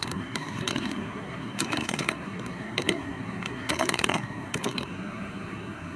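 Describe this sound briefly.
Bombardier R179 subway train rolling away along the track: a steady low rumble with groups of sharp clacks as its wheels cross rail joints.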